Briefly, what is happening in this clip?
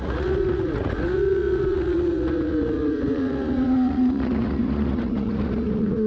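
Race motorcycle engine at full racing revs. Its note climbs and falls with throttle and gear changes.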